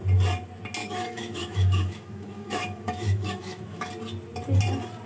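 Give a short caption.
Cooking spoon scraping and stirring thick masala around the bottom of an aluminium pressure cooker in repeated strokes, as the onion-tomato masala is fried down on a low flame.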